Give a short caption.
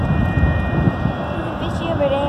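Steady outdoor background noise beside a stream.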